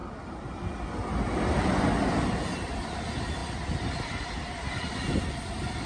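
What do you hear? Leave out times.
SBB passenger train of intercity coaches, pushed by an electric locomotive at the rear, passing through the station at speed.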